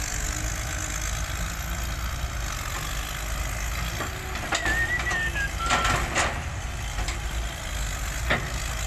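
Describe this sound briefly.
Caterpillar hydraulic excavator's diesel engine running steadily as it digs through a pile of sand and dirt and swings its bucket, with several separate clanks and knocks from the bucket and boom. There is a brief squeal late on.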